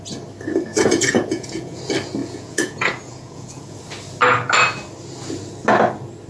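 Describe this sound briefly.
Garlic cloves and green peppers going into a glass pickling jar through a plastic funnel: a dozen or so irregular clinks and knocks against the glass and funnel.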